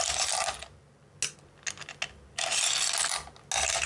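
Blanched blood cockles in their shells clattering against each other as they are tipped into the som tam mortar, in three short bursts of rattling clicks.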